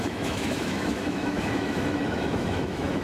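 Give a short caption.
A freight train of empty aluminum ingot flatcars rolling past at close range: a steady rumble of steel wheels on the rails with a clickety-clack as the trucks pass.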